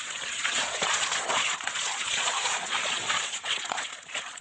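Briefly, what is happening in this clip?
Water splashing into a landing net full of freshly caught fish.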